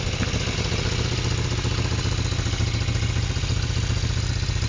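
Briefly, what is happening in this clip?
1981 Moto Guzzi V50 III's air-cooled transverse V-twin idling steadily.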